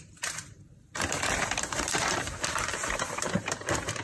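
Wrapping paper rustling and crinkling, with many small clicks and knocks, as a boot is pulled out of its cardboard shoebox. It starts about a second in, with a louder click near the end.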